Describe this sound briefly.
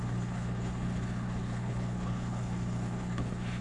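Small engine-driven generator running at a steady speed with an unchanging hum, powering the boat's LED flood lights.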